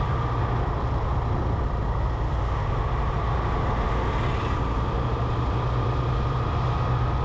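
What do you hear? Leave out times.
Motorcycle riding along a road at steady speed: a steady low rumble of engine and road noise with a faint steady whine.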